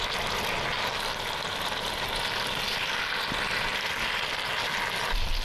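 Pork stir-fry frying in a small pan on a Soto gas camp stove: a steady sizzle mixed with the burner's hiss. A louder low rumble joins about five seconds in.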